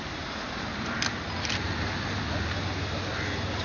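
Steady outdoor background noise with a low hum, a little louder in the second half, and a few faint clicks a little over a second in.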